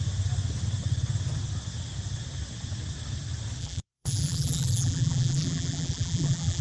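Steady outdoor background noise with a high insect drone. After an abrupt break about halfway, a brief high-pitched squeal, typical of a newborn macaque, followed by a few faint clicks.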